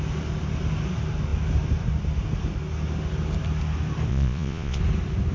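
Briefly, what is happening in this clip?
Outboard motor running at a steady speed, a low even hum, with wind on the microphone and water rushing past the hull as the boat motors along.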